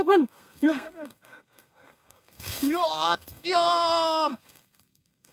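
A voice crying out in wordless exclamations, with one long, steady cry held for about a second near the end.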